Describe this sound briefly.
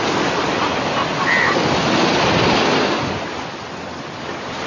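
Surf washing onto a beach: waves rush and foam.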